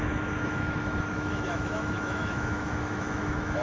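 Steady drone of power-house generator engines: a constant low rumble with an unchanging hum.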